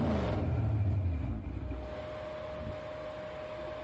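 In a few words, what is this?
dragster engine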